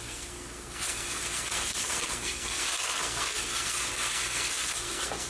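Soft rustling and handling noises, a few short ones with the loudest about two and a half seconds in, over a steady low electrical hum.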